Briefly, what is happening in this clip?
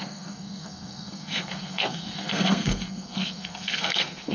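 Hands handling a truck's wiring harness.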